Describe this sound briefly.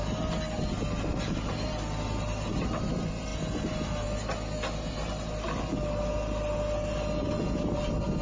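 JCB 3DX backhoe loader's diesel engine running steadily under hydraulic load as its rear bucket digs earth, with scattered knocks and clatter from the bucket and soil.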